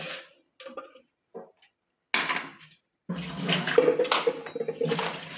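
A few short knocks and clatters as a blender jar is handled at a steel sink, then, about halfway through, tap water runs steadily into the jar to rinse it.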